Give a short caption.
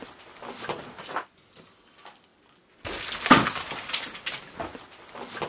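Sharp crashing hits, three in all, each trailing off in a short falling ring.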